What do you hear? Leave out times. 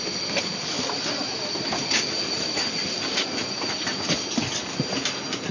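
Inside a passenger coach on the move: its wheels squeal steadily and high on the rails, with frequent clicks and knocks from the running gear and track.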